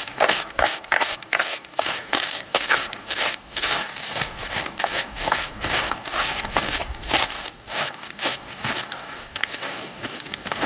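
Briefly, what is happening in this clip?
A hand tool scraping mud and stones off the concrete floor of a tank, with stones and grit clattering, in irregular bursts.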